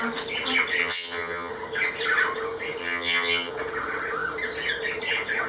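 Budgerigars chattering and warbling in quick, busy notes while cuddling beak to beak, with one loud, sharp chirp about half a second in. A faint steady hum runs underneath.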